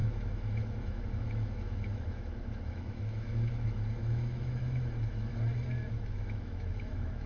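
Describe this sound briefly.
Jeep Wrangler engine running at low revs throughout, a steady low drone that swells slightly a few times, as the Jeep idles and crawls on a rock trail with its winch line hooked up.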